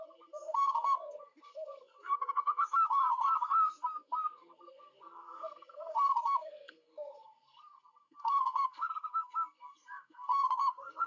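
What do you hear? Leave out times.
Zebra doves (perkutut) cooing.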